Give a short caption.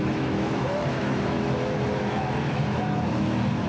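A car engine held at high, fairly steady revs during a long burnout, with the rear tyres spinning and squealing on the tarmac.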